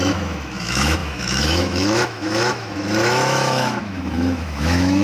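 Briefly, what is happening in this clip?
Suzuki Jimny engine holding a steady note.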